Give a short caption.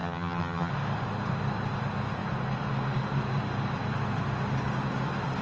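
New Holland CX820 combine harvester working in standing wheat: a steady drone of engine and threshing machinery under load.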